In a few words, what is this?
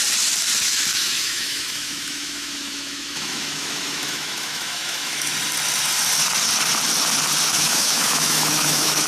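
model train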